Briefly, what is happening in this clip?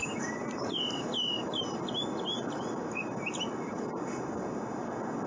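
A small bird chirping faintly.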